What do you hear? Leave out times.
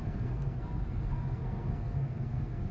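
Steady low rumble of engine and road noise from a moving car, heard from inside the cabin.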